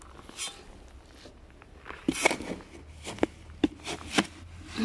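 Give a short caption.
Footsteps crunching on packed, icy snow.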